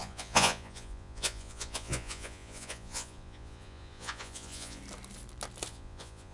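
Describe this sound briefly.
Plastic wrapping crinkling and tearing as it is pulled off a sealed VHS clamshell case, with scattered sharp clicks from handling the plastic case.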